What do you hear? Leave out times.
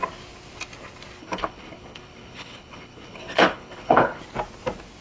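Irregular metallic clicks, taps and short scrapes of a screwdriver and small tools against the ignition parts and small metal fittings of an antique engine.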